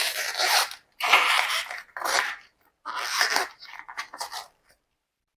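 Crisp tearing and crackling of a banana flower's bracts and florets being pulled apart by hand, in five short bursts over about five seconds.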